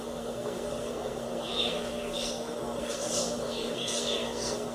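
Soft, breathy swishes of sewing thread being pulled through felt as a stuffed plush heart is hand-stitched closed, several strokes from about two seconds in, over a steady low hum.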